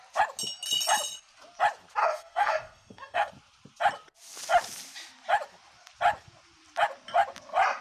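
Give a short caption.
Siberian husky puppies yipping in many short, quick calls as they eat from their bowls.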